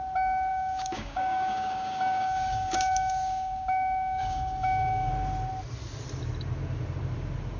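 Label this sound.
engine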